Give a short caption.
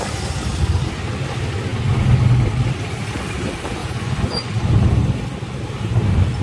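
Motorcycle tricycle's engine running, heard from inside the sidecar, with the engine note and loudness rising and falling as it rides through traffic. Other motorcycles are passing alongside.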